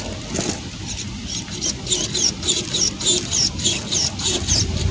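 Redcat Gen7 RC rock crawler's small electric motor and drivetrain working faintly as it climbs over a boulder. Over most of it runs a rapid series of high squeaks, about four or five a second.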